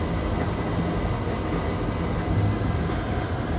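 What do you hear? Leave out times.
Steady low hum with an even hiss underneath, unchanging throughout and with no distinct events.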